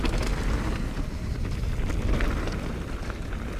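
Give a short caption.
Wind buffeting the microphone and mountain bike tyres rolling fast over a dirt trail, a steady deep rush with scattered clicks and rattles from the bike.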